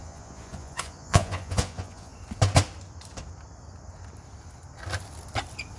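Old wood-framed basement window being worked loose and pulled out of its brick opening by hand: a handful of sharp wooden knocks and clatters, a cluster in the first half and a couple more near the end.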